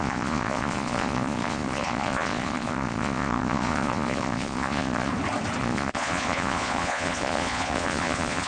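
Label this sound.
water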